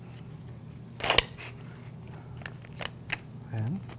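Sterile packaging of a butterfly needle set being peeled open and handled: a short crinkling rip about a second in, then a few small plastic clicks and ticks.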